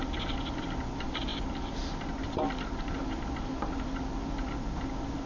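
A steady low hum with light, scattered ticking, and one sharp click a little under two and a half seconds in, followed by a weaker click about a second later.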